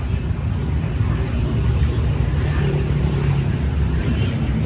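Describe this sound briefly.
Street traffic: motor scooters and cars driving past on a city road, a continuous low rumble with passing swells.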